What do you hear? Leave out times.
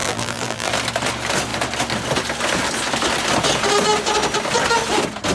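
Rear-loader garbage truck's packer blade crushing a large television cabinet and other bulky waste: a long stretch of dense cracking and splintering of wood and plastic over the truck's steady hum, with a rising creak shortly before the crunching stops.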